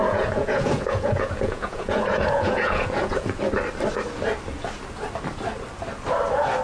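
Saint Bernard eating cake off a plate: wet chewing and lip-smacking with many short clicks, and panting breaths between mouthfuls.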